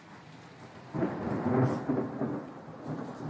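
Thunder rumbling over steady rain: the rumble breaks in about half a second in, swells loudest soon after and keeps rolling.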